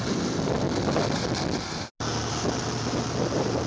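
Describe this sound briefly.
Ski-Doo snowmobile engines running as the machines ride across snow, heard from the side.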